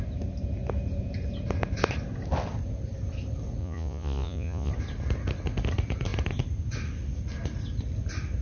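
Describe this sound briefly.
Outdoor ambience: a steady low rumble with scattered small clicks and taps and a few faint, short chirps.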